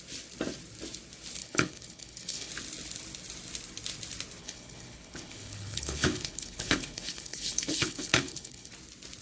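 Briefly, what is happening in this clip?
An egg omelette frying in hot oil in a nonstick pan, with a steady sizzle and crackle that swells and fades.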